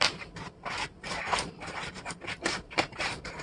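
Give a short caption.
Wooden jigsaw puzzle pieces clicking and scraping against one another and the tabletop as hands rake through and sort them.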